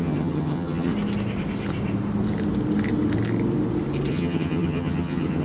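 Eurasian red squirrel eating raw egg: faint scattered clicks and nibbling of its teeth on the egg and shell. Under it runs a low background hum.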